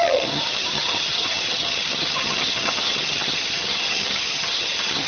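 Steady outdoor hiss with a high, even insect drone throughout. Right at the start, one short call rises and then falls in pitch.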